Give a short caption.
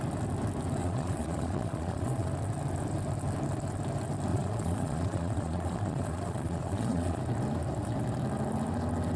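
Two drag race cars, a Fox-body Mustang and its opponent, idle steadily at the starting line.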